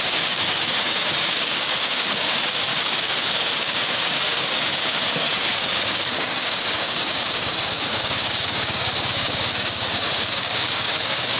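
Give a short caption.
Front of a flash flood: muddy floodwater and debris rushing and churning down a river channel in a steady roar of water.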